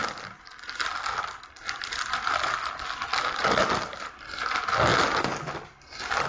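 Plastic mailer bag crinkling and rustling as it is handled and pulled open by hand, in irregular spells with a couple of sharper crackles past the middle.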